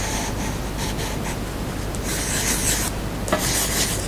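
Pencil scratching on paper in short sketching strokes, as arrows are drawn and circles scribbled. The scratching is louder in the second half, in two longer bursts.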